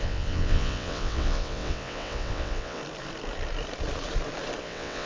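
Fat bike rolling over rough trail, with wind rumbling on the microphone. The rumble eases off after about two seconds.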